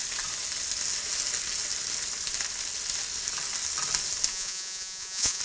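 Gnocchi frying in hot olive oil and tomato paste in a skillet, a steady sizzling hiss, while a spatula stirs and scrapes them around the pan with scattered light clicks and one sharp click near the end.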